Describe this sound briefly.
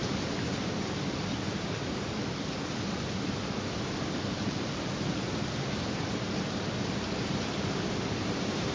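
Steady rain falling on the water of a swimming pool, an even hiss that holds without a break.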